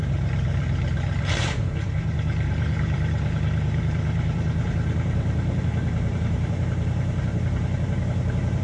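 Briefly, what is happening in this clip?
1984 Dodge D150's engine idling steadily through its exhaust, still warming up after a 25-degree cold start.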